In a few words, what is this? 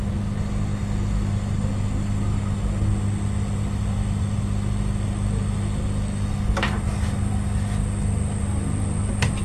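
hot air gun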